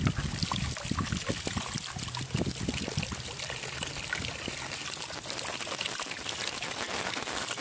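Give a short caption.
Water running out of an open riser pipe and splashing into a muddy puddle. The water is left running on purpose while a faucet is threaded onto the riser, so the flow keeps dirt out of the threads.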